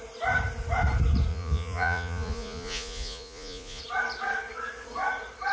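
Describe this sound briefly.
Honeybees buzzing steadily as they work hazel catkins.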